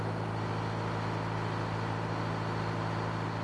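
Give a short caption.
Circular sawmill running free with no log in the cut: its power unit and drive run at a steady pace while the large circular head saw spins.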